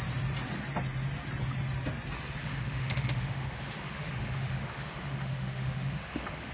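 Lifted Jeep Grand Cherokee WJ's engine running as it crawls over rough dirt: a steady low engine note over the noise of the tyres and ground, with a sharp knock a little before the end.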